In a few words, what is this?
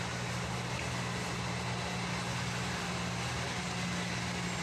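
rain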